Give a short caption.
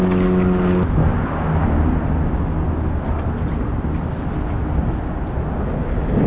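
Stealth Bomber electric enduro bike being ridden slowly.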